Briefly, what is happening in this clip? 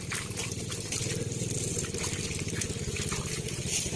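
Shallow water trickling and sloshing as hands sift through a netted catch of small fish and leaves.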